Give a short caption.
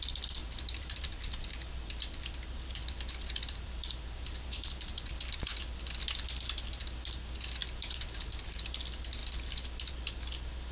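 Computer keyboard typing: quick, irregular key clicks with short pauses, faint under a steady low hum.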